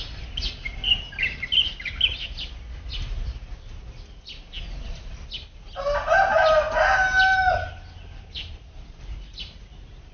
Shueilin Township, Yunlin - Small village
Crowing sounds, Birds singing, My hometown, Rode NT4+Zoom H4n
雲林縣(Yunlin County), 中華民國, 14 January 2012, 07:23